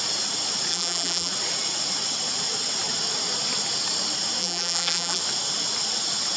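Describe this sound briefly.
Steady, even chorus of insects ringing high.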